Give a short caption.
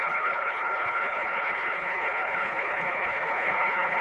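MTH S scale C&O diesel locomotive's onboard sound system playing a steady diesel engine running sound through its small speaker as the train moves, mixed with the model's wheel and motor noise.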